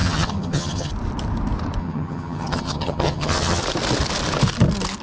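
Rummaging through a dumpster of discarded food: plastic bags and packaging rustling and crinkling, with many sharp crackles.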